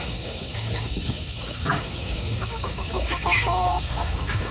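Young chickens clucking softly a few times while foraging, with short calls about two seconds in and again between three and four seconds. A steady high insect buzz runs underneath.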